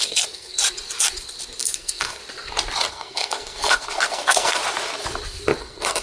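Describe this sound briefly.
Scissors snipping through banana leaf as it is trimmed around sticky rice cakes.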